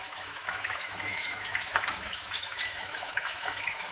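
Batter-coated chicken pieces deep-frying in hot oil, freshly dropped in: a steady high sizzle with many fine crackles.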